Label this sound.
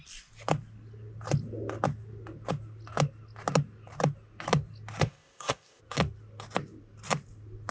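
knife chopping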